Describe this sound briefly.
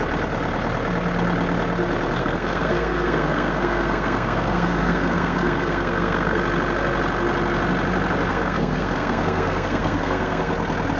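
A motor vehicle's engine running steadily, its pitch shifting a little up and down from time to time.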